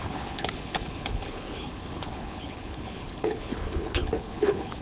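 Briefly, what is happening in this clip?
Scattered short, sharp clicks and light rustles, about ten of them, over a steady low rumble, with no goat calls.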